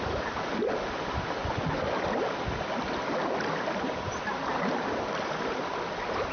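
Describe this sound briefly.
Birds calling over a steady wash of background noise.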